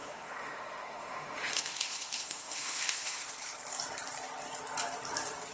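Khesari dal fritters sizzling and crackling in hot oil in a wok, the sizzle growing louder from about a second in as they are turned over with a spatula and wooden spoon. A couple of light clicks from the utensils.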